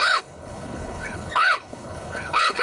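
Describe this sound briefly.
Snow goose calls.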